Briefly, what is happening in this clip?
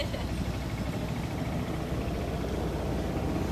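Outdoor background sound.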